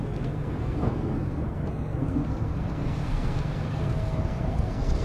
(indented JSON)
{
  "title": "Rimini, stone pit at the river",
  "date": "2011-04-05 13:22:00",
  "description": "Following the process from stone to pebbles to sand alongside the Marecchia river. What is crushed by a huge lithoclast in the first place is fine grain at last.",
  "latitude": "44.07",
  "longitude": "12.51",
  "altitude": "12",
  "timezone": "Europe/Rome"
}